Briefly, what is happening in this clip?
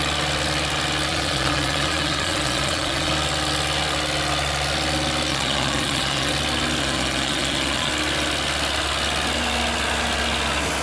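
Tractor diesel engine running at a steady pitch under heavy load as it pulls a trolley piled high with sugarcane.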